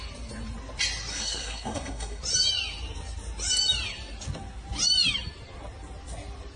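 A cat meowing: four short, high-pitched mews, each rising and then falling in pitch, spaced a little over a second apart.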